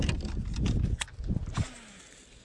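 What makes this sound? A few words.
fishing rod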